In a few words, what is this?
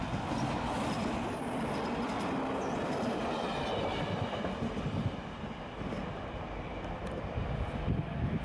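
diesel train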